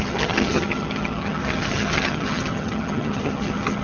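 Crumpled newspaper packing rustling and crinkling in a cardboard box as a hand digs through it, with irregular scrapes and crackles over a steady low hum.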